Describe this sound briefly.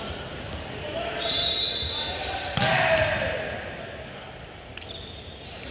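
A volleyball rally in a large, echoing gym.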